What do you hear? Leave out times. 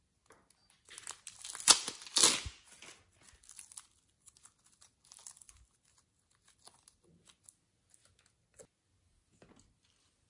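Hands crinkling and tearing the thin plastic wrapping of clay piping bags, in separate bursts with short pauses between them.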